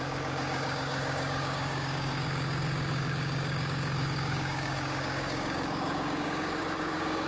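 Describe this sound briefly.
Ram 2500's Cummins 6.7-litre turbo-diesel straight-six idling steadily, heard from the open engine bay.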